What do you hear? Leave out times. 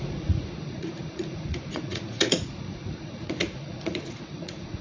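Irregular clicks and taps of a metal pry tool against the plastic print head carriage and circuit board of an inkjet printer as the board is levered loose.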